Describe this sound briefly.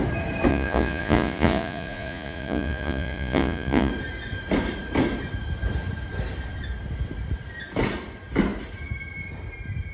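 SR1-series electric multiple unit pulling out along the station track: its wheels clack in quick irregular groups over rail joints and points, with a steady high wheel squeal through most of the passage.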